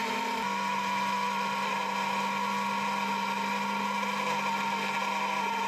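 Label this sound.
key cutting machine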